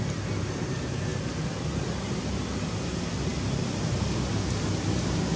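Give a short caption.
Steady rushing background noise, heaviest in the low end, with no distinct events.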